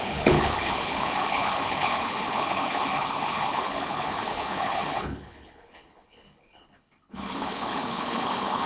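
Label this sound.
washing machine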